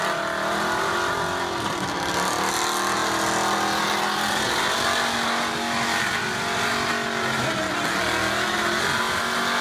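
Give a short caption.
Competition burnout car's engine held at high revs while its rear tyres spin on the pad. The revs drop and climb again several times.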